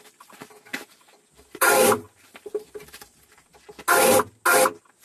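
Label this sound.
sewing machine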